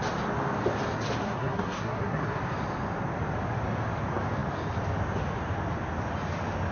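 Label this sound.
ambient noise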